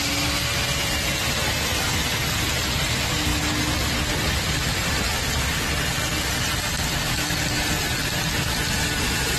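Kato model Amtrak passenger train running on its layout track: a faint, steady rolling hiss from the motor and wheels, with a few light clicks near the end.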